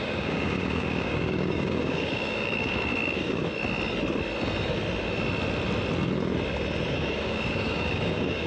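Electric hand mixer running steadily with a high whine over a rushing noise, beating egg yolks and sugar in a stainless steel bowl.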